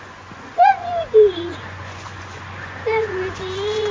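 A person's voice making two short drawn-out exclamations, the first about a second in sliding down in pitch, the second held level near the end.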